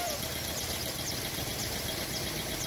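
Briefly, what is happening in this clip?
Motorcycle engine running steadily while being ridden.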